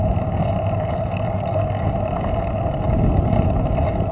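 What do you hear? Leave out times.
A bicycle rolling along asphalt, heard through a camera microphone with wind rushing over it. There is a low rumble and a constant mid-pitched hum that holds steady throughout.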